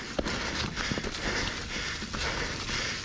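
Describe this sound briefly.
Specialized Stumpjumper Evo Alloy mountain bike ridden fast downhill over rocks, roots and leaves. Tyres on the dirt, with constant rattling and knocking from the bike and wind noise on the microphone.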